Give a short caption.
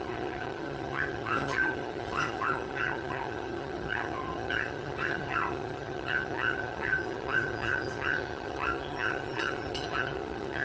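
A dog yapping over and over in short, high calls, often in quick runs of two or three, over a steady hum.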